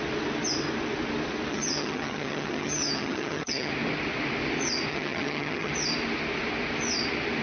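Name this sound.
bird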